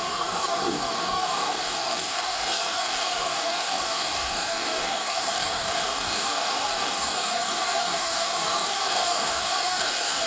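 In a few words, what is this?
train wheels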